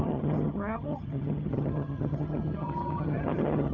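Strong storm wind buffeting the camera microphone in a steady rumble, with a voice breaking through in short stretches in the first second and a few held notes about three seconds in.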